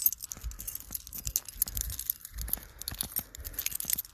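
Rustling and crackling handling noise from a phone microphone rubbed by hand or clothing while being carried on a walk, with many small clicks and soft, irregular low thumps.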